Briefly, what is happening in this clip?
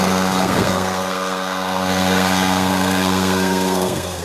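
REMO-H unmanned crop-spraying helicopter's engine and rotor running steadily, a loud buzzing drone that swells and bends in pitch as it passes.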